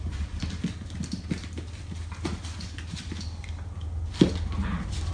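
An Old English Sheepdog and a dachshund puppy playing on a rug over a tile floor: paws scuffling and pattering in irregular soft taps, with one louder thump about three-quarters of the way through.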